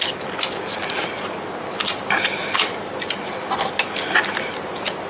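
Paper stickers and a planner page being handled: a sticker peeled off the page, with scattered light clicks, taps and paper rustles, and a short crackly rustle about two seconds in.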